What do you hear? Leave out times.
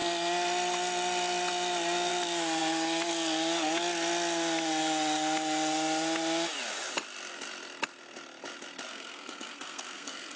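Stihl 880 chainsaw's big two-stroke engine running at high revs as it cuts into a large oak log, its pitch sagging and recovering again and again as the chain bogs under load.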